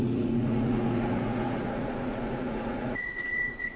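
Countertop microwave oven running with a steady low hum, then cutting off about three seconds in and giving one long beep as the cooking cycle ends.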